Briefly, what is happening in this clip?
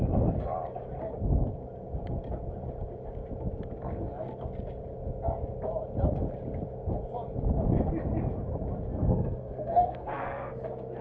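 Steady drone of a fishing boat's engine.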